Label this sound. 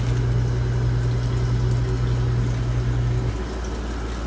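boiling water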